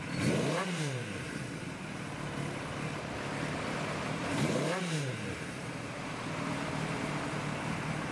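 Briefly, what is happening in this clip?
Kawasaki Z1's 903 cc air-cooled inline-four idling.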